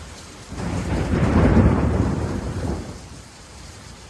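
A roll of thunder swells about a second in and dies away over the next two seconds, over a steady background of rain.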